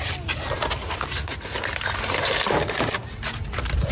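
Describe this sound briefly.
Hands unpacking a new timing belt kit: cardboard box and plastic bag rustling and crinkling, with irregular knocks and clicks as metal parts are set down and handled on a wooden board.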